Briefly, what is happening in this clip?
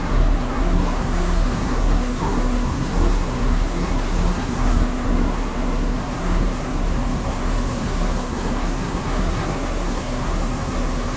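Corn drying plant machinery running.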